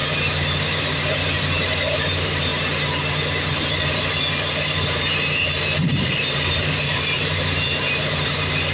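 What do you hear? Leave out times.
Steady low drone of running machinery in a ship's engine room.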